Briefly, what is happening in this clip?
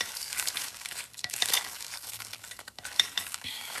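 Utensil stirring sauce-covered cauliflower wings in a glass bowl: irregular scraping and clinking against the glass, with wet, sticky sounds from the sauce.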